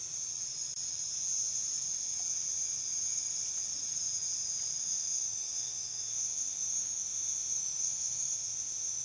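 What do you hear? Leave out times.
Chorus of night insects.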